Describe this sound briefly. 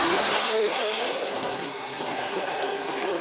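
Supercharged V8 of a 2003 Mustang SVT Cobra revving hard through burnouts, pitch rising and falling. The sound breaks off and restarts several times as separate clips are cut together.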